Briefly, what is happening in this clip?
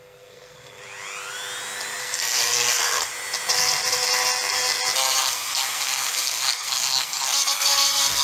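Handheld rotary tool with a small burr.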